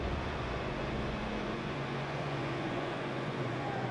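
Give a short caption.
Diesel engine idling steadily, a constant low drone under a loud even rumble with no change in speed.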